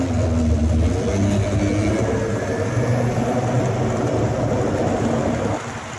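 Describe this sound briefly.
N gauge model Class 66 diesel locomotive and its freight wagons running past on the layout's track, a steady motor-and-wheel running sound.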